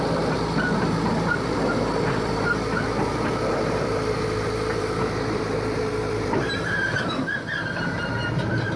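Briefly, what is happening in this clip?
John Deere 450G LGP crawler dozer's diesel engine running steadily as the machine travels and turns.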